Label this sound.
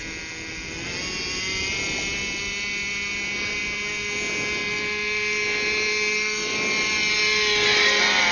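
model aircraft engine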